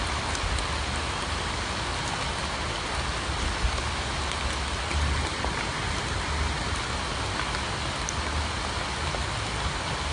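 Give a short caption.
Steady rain falling on a pond's water surface, a dense patter with scattered single drops.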